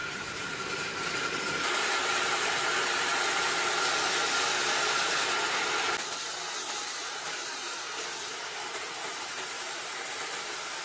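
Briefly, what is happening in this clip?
Horizontal band sawmill, driven by a 4 HP electric motor, running steadily with the blade sawing through logs: a continuous whirring hiss.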